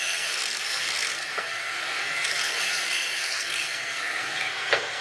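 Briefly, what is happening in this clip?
Angle grinder grinding steel at steady speed, throwing sparks, with a couple of sharp knocks along the way.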